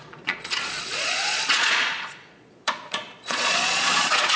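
Cordless power tool running down the fasteners on a plastic intake manifold in two runs, one of about a second and a half and a shorter one near the end. Each run has a whirring motor pitch that rises as it spins up and then holds.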